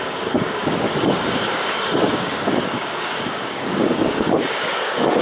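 Jet engines of a KLM Boeing 777-200, GE90 turbofans, running with a steady rushing hiss as the airliner rolls along the runway. Strong wind buffets the microphone in irregular gusts.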